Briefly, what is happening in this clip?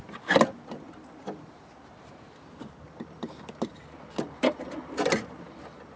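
Irregular metal clicks and clunks as a brake master cylinder is worked off the brake booster and its brake lines are pulled free.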